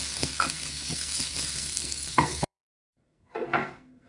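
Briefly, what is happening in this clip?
String beans and green sweet pepper sautéing in olive oil in a frying pan, sizzling steadily with light scrapes and taps of stirring.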